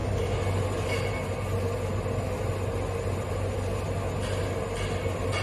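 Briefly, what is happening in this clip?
Automatic toilet-paper packing machine running: a steady mechanical drone with a low hum, broken now and then by short sharp clicks from its moving parts.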